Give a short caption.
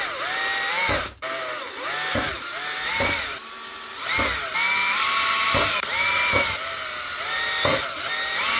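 Cordless drill motor whining in a series of short bursts as a small bit drills holes in a 3D-printed plastic part. The pitch climbs, holds and drops with each squeeze of the trigger, roughly a dozen times.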